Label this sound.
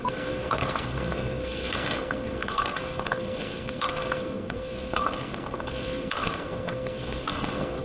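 slalom gates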